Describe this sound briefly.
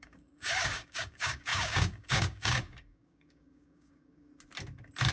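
Milwaukee cordless driver run in short trigger bursts while driving fasteners: two brief bursts.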